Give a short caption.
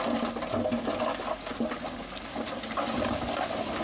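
Rocky soil and stones sliding and tumbling, a dense crackle of small knocks and rattles.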